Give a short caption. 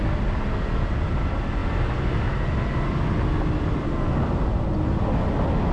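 Car driving on an unsealed dirt and gravel road.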